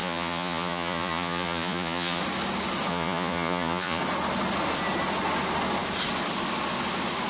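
Paper-pulp egg tray forming machine running: a steady mechanical hum and hiss, with a faint brief stroke about every two seconds.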